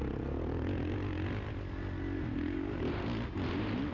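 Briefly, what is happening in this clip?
Motocross bike engine running hard under a rider, its revs rising and falling repeatedly through acceleration and shifts, with a rushing noise over it.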